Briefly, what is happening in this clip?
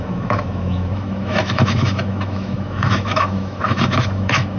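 Kitchen knife cutting raw meat on a plastic cutting board: scraping and slicing with scattered knocks.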